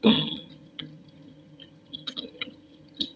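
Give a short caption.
A young otter chewing a catfish head: faint irregular wet clicks and crunches as it bites and gnaws.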